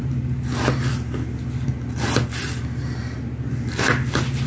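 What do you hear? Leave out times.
Kitchen knife cutting through onion and knocking on a plastic cutting board.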